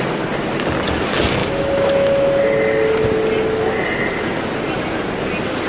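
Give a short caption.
Indistinct voices over a steady, noisy background.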